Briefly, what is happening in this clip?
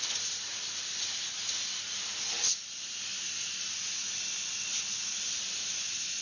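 Pressure-washer water jet spraying onto the coil of a wall-mounted split air-conditioner indoor unit as it is cleaned: a steady hiss.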